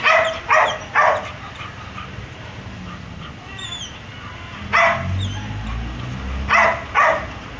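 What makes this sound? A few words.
dog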